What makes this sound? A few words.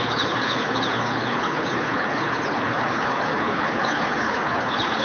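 birds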